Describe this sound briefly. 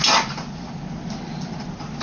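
Irregular clicks, knocks and rustling of a bicycle wheel being handled and fitted into the frame.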